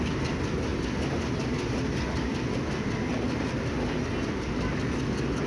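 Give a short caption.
Sri Lanka Railways M8 class diesel locomotive and its Chinese-built coaches running past.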